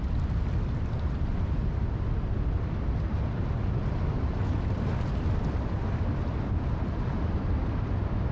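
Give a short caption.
Wind buffeting the microphone in a steady low rumble, over a continuous wash of sea water and surf.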